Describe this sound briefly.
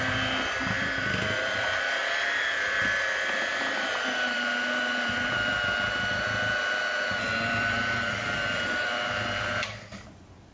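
Electric hand mixer running steadily, its beaters churning a wet, high-hydration bread dough.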